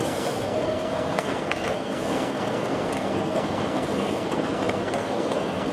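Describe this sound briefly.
Automatic beer can filling and seaming machine running.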